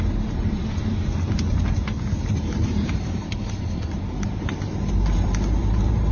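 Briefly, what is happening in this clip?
Taxi driving, heard from inside the cabin: a continuous low engine and road rumble that swells and eases, with scattered light clicks.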